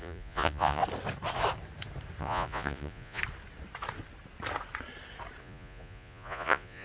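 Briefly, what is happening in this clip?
Footsteps on dirt and gravel with rustling handling noise.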